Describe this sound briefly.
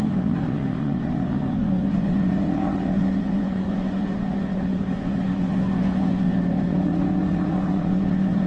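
Yamaha XSR155's 155 cc single-cylinder engine running at a steady cruise.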